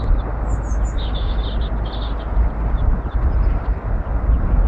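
Mallard ducklings peeping: short, high peeps repeated throughout, coming thick and fast for a second or so near the start, over a low rumble.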